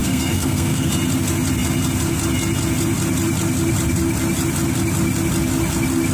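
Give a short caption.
Z1390 CO2 laser cutting machine running while it cuts acrylic sheet. A steady machine hum and hiss runs under a pitched whine from the moving cutting head's drive motors, and that whine pulses quickly for a while.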